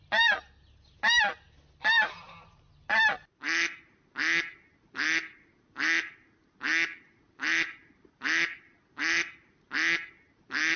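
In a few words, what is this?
duck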